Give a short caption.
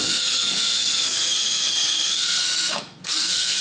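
Makita 18V cordless drill running steadily as it bores through a wooden channel with a long bit.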